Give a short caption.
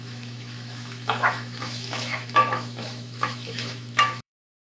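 Diced vegetables sizzling faintly in a non-stick frying pan over a steady low hum.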